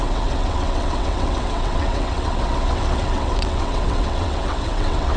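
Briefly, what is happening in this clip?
Blue Bird Vision school bus engine idling steadily, heard from inside the driver's cab.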